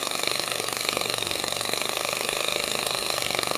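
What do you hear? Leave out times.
Small flame-licker (vacuum) model engine running steadily at speed, its piston, valve and flywheel making a continuous rapid mechanical running sound.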